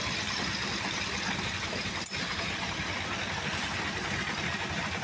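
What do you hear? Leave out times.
Diesel engine of a site concrete mixer machine running steadily with a rapid, even low firing beat.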